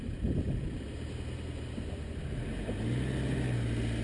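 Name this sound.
vehicle engine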